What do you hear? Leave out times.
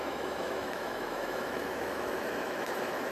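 Handheld gas torch burning with a steady hiss as its flame chars the skin of a red bell pepper black.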